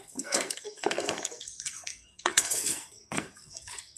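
Metal skewers clicking and scraping as pieces of grilled meat are pushed off them into a plastic bowl, in an irregular run of short knocks and rustles.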